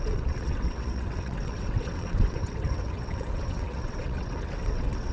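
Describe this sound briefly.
Pool water running and trickling steadily, with a faint high whine underneath.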